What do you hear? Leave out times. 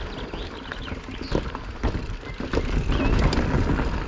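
Mountain bike ridden down a dirt trail: tyres rolling over rough ground with constant rattling and clattering of the bike, over a heavy low rumble.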